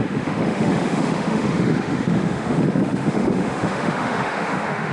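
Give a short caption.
Sea waves breaking and washing up the shore, a continuous churning rush, with wind buffeting the microphone.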